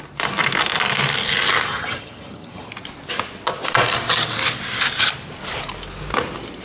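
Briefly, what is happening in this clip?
Foil-faced insulation board and tape being peeled and pulled off a fermenting tank: irregular bursts of crinkling and tearing.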